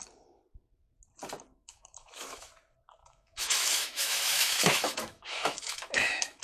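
Handling noise as the camera is picked up and moved: scattered light clicks, then a longer crinkling rustle about halfway through and a softer one near the end.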